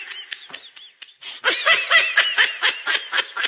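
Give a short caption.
Laughter.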